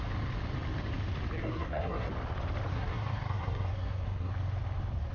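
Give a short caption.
Motorcycle engine running steadily while riding, with wind rushing over an action camera's microphone.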